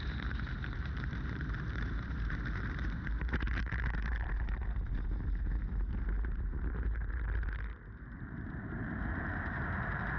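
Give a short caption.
Soft-touch car wash machine (D&S IQ) working over a car, heard from a camera on the car: water spray and spinning foam brushes swishing and splashing against the body and the camera, with a low rumble throughout.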